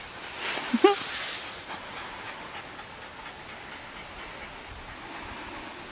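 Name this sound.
sigh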